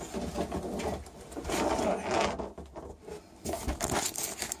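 Clothing rustling and a body scraping and bumping against the edges of a boat hatch as a man climbs up out of a cramped compartment, with a few sharp knocks about four seconds in.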